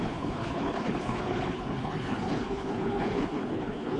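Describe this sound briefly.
Rusich 81-740/741 metro train heard from inside the car as it accelerates.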